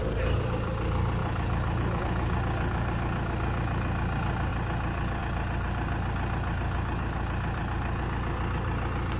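Kubota M6040 tractor's four-cylinder diesel engine idling steadily.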